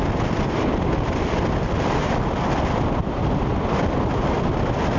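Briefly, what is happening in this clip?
A 22-foot Liberator speedboat's 400 hp outboard running at speed across choppy water, heard under a steady rush of wind on the microphone.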